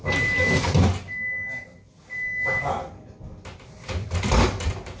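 Kitchen oven timer beeping at the end of its countdown: long, steady high-pitched beeps about once a second, stopping about two and a half seconds in. A heavy thump comes about a second in, and a sharp knock about four and a half seconds in.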